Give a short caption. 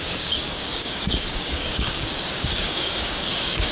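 Small birds chirping over a faint hiss.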